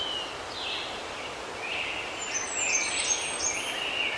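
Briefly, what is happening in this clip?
Birds calling over a steady outdoor background hiss.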